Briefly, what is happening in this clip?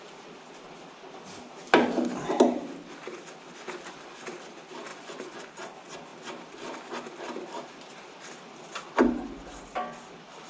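Scattered knocks, clicks and rubbing of hand tools and parts being handled at workshop work.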